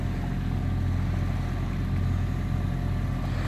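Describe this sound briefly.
Boat engine idling with a steady low hum.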